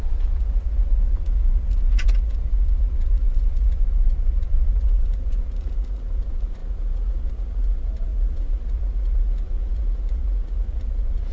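Camping car driving on a wet road: a steady low rumble of engine and tyre noise heard from inside the vehicle, with a sharp click about two seconds in and a short hiss near the end.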